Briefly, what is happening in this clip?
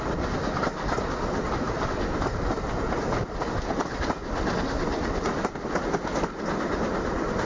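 Train running on the line, its wheels clattering steadily over the rails.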